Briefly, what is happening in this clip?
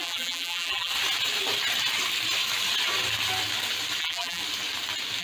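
Cubed pork sizzling in hot oil in a stainless-steel wok as it browns, with a metal spatula scraping and clicking against the pan while it is stirred.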